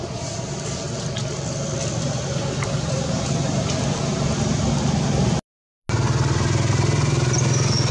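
A motor engine running steadily and growing louder, with a brief dead gap in the audio about five and a half seconds in, after which it carries on louder.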